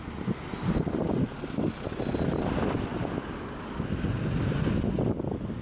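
A vehicle running past, its noise swelling over a few seconds and dropping off sharply about five seconds in, with wind buffeting the microphone throughout.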